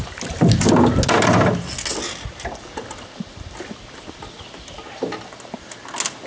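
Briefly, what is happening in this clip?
Scattered knocks and thumps on a small aluminum boat as a fishing line is hauled in by hand.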